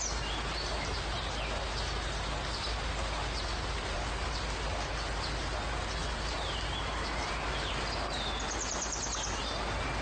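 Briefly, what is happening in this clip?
Several forest birds calling.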